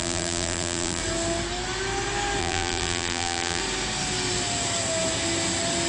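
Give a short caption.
Worx electric lawn dethatcher running, its motor giving a steady whine over a whirring hiss as it is pushed across the lawn, the pitch wavering slightly.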